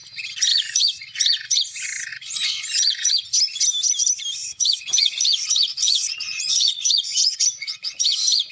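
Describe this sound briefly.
Sunbird (sogon) calls played from a speaker as a trapping lure.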